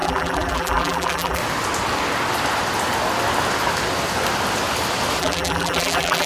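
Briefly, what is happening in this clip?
Heavy rain falling steadily in a thunderstorm.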